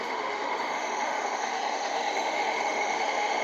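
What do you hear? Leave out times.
Simulated truck diesel engine running steadily from the Tamiya multi-function sound units in RC Scania and Mercedes model trucks, played through their small speakers.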